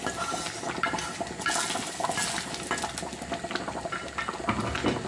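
Wooden spatula stirring dal in a metal pot, with irregular light knocks and scrapes against the pot, over a faint sizzle from the hot fried onion-and-garlic oil just poured in.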